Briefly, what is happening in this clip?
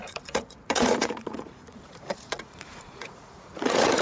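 Rustling and crunching of footsteps and handling on dry leaf litter: scattered small clicks.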